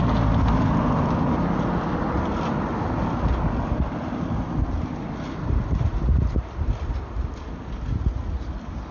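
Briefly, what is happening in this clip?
A motor vehicle passing close by.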